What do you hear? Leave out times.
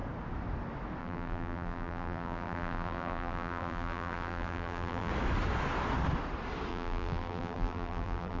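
Road traffic: a steady rumble of cars on a main road.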